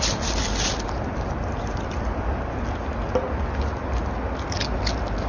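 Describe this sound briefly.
Maltese dog eating raw cucumber pieces from a plastic bag.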